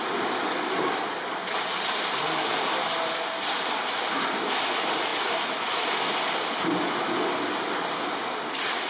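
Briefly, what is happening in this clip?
Steady rushing of running water in a polar bear enclosure's pool, with a few faint knocks and low background voices.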